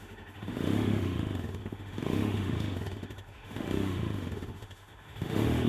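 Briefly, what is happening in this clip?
Royal Enfield Himalayan BS6's 411 cc single-cylinder engine idling, heard at the exhaust.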